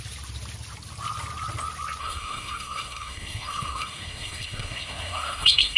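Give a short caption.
Ruby-throated bulbul (kutilang emas) in a cage giving short, sharp chirps.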